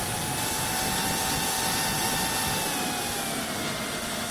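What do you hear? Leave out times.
ZMR 250 mini quadcopter's four brushless motors and propellers whining, heard from the onboard camera, with wind noise on the microphone.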